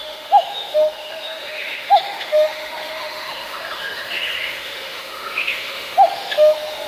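Bird calls: short low hooting notes that come in pairs about half a second apart and recur every second or few, over fainter higher whistles and chirps.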